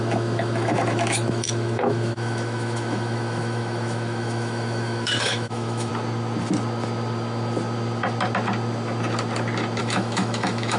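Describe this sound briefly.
Scattered, irregular metal clicks and clinks of a screwdriver and hands working on a plastic rocking horse's steel frame and fittings during disassembly. A steady low hum runs underneath.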